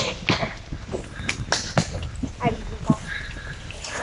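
Traditional wooden bows being shot by several archers: a run of sharp snaps from released bowstrings, irregularly spaced, several in the first half and fewer later.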